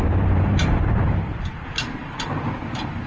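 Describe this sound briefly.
Scattered light clicks and taps from a motorcycle skid plate and its mounting screws being handled and positioned under the engine.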